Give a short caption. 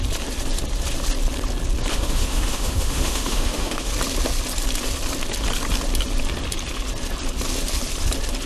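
Mountain bike ridden on a wet, rooty forest trail, heard from an action camera on the bike or rider. The tyres roll over mud and roots.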